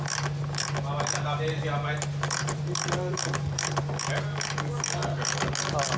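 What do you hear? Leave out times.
Hand ratchet wrench clicking as a bumper bolt is backed out.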